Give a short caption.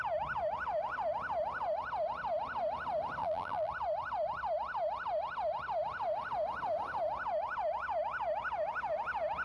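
Police car siren on a fast yelp.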